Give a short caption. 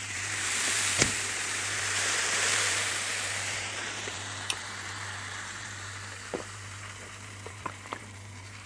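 Carbonated soft drink poured from a can into a glass and fizzing.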